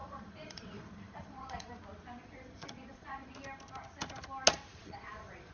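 Scattered light clicks at a computer, a few single clicks and a quick cluster near the end, the strongest just before the end, over faint background voices.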